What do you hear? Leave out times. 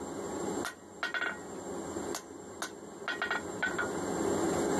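Hand hammer striking steel held in tongs on an anvil: single ringing blows and quick pairs at irregular intervals. A steady rushing noise from the running forge fills the gaps between blows.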